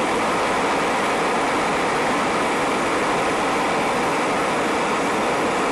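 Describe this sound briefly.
Handheld MAPP-gas torch burning with a loud, steady rushing hiss while brazing a metal part with brass rod.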